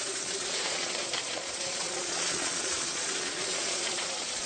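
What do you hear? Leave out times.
Vacmaster upright vacuum running over carpet, sucking up small hard mess-test debris: a steady motor whine whose pitch shifts up and down as it is pushed back and forth, with a constant patter of small clicks as the bits are pulled in.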